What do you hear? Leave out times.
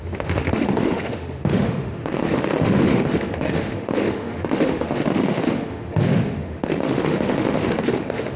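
Aerial fireworks display.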